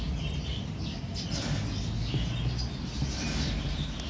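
Small birds chirping and twittering in quick, scattered notes, over a steady low rumble of shop background noise.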